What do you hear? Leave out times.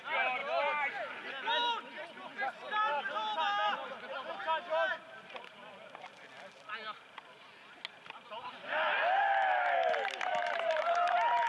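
Shouts and calls from rugby league players and touchline onlookers on an open pitch. There are a few calls early on.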